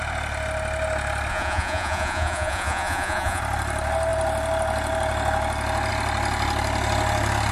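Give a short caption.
Diesel engine of a blue Ford farm tractor running steadily under load as it pulls a cultivator and plank leveler through a field, with a steady whine over its low drone.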